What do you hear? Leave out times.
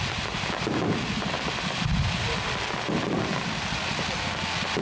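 Fireworks display.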